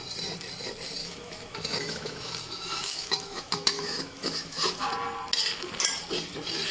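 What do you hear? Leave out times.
A flat metal spatula scraping around the edge of a thin rice-flour crepe (soru chakli pitha) in a metal kadai, over the batter's sizzle.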